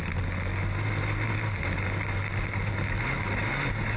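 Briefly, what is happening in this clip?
Engine of an off-road race machine heard onboard, running hard under throttle the whole time.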